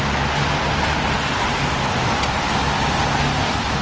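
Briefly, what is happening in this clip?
Downtown street traffic on wet pavement: a steady wash of tyre and engine noise.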